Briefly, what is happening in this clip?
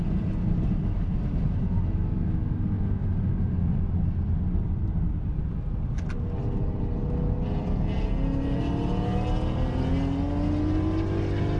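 BMW M3 E92's V8 on a custom valved exhaust, heard from inside the cabin under hard acceleration on track. Its pitch rises through the revs and drops back at each upshift, several times over.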